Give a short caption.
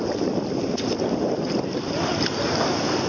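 Choppy water sloshing and slapping against a kayak's hull, with wind buffeting the microphone, a steady rushing noise throughout.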